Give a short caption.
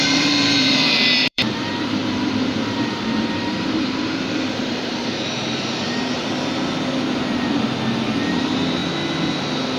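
Automatic optical lens edger grinding a bifocal spectacle lens at the roughing stage, its wheel spinning under water spray. A loud steady whine and hiss wavers up and down in pitch as the lens turns against the wheel.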